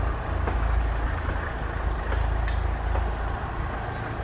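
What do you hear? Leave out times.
Diesel locomotive approaching with a passenger train.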